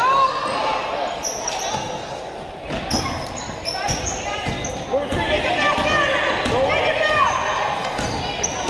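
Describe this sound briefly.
Basketball game in a large gym: a basketball being dribbled and bouncing on the hardwood court, sneakers squeaking in many short chirps, and spectators and players calling out, all echoing in the hall.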